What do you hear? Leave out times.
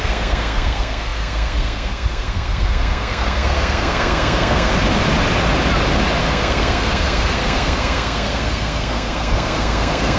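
Ocean surf washing onto a sand beach.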